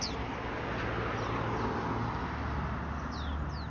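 A small bird chirping several times, each a short, high note sliding downward, over a rushing noise with a low hum that swells through the middle and eases toward the end.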